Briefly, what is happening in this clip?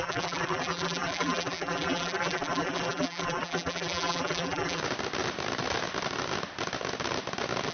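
Daytime aerial fireworks shells bursting in a dense, continuous barrage of bangs and crackling reports.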